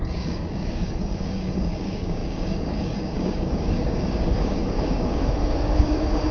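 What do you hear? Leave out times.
Road noise and low rumble on the microphone from riding along a busy highway.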